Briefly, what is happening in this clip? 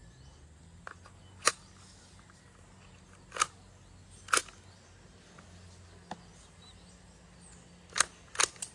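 Sharp clicks from the mechanism of a handmade paper rifle as it is worked again and again, about two dozen in all.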